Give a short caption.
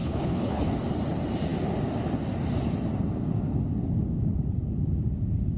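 Boeing 737 airliner's turbofan jet engines at takeoff thrust on the takeoff roll.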